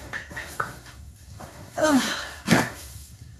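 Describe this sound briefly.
Handling noises of a foam exercise mat being rolled up and set down: scattered rustles and knocks.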